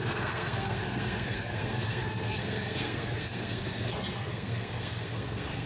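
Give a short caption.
Outdoor ambience.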